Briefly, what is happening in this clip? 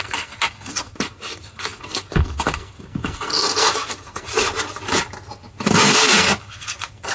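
Kitchen handling sounds: a cardboard box being opened and paper rustling, with light clicks and knocks on a wooden counter.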